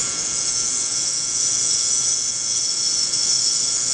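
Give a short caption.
Ultrasonic test rig with a glass jar in a water bath giving a steady electrical buzz and whir, with several steady high tones.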